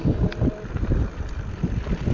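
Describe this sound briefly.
Irregular knocks and rattles of a ride over a rough, root-covered trail, with a low rumble under them.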